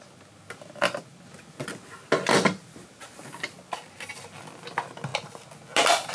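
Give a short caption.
Short, separate clicks and clatters of AA batteries being handled and pressed into the plastic battery compartment of a model forklift, with a few plastic knocks from turning the model over.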